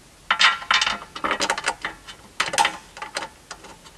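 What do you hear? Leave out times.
Small screws and metal parts clicking and rattling against a metal console vault as they are handled, in scattered bursts.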